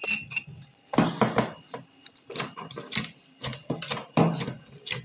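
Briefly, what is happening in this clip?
Hands kneading soft, oiled bread dough in a stainless steel bowl.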